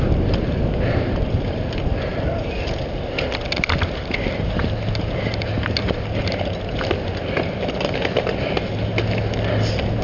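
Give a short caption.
Cyclocross bike ridden fast over bumpy grass and leaves: steady rumble of tyres and wind, with the chain and frame rattling and clicking over the bumps.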